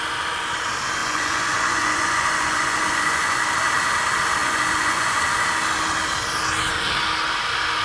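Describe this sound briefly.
SuperFlow SF-1020 flow bench running, its big commercial fans pulling air through the exhaust port of a 12-valve Cummins cylinder head: a noisy, steady rush of air with a few steady hums.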